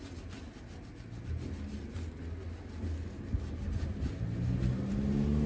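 A motor vehicle's engine running over a low rumble, growing louder and rising slightly in pitch through the second half.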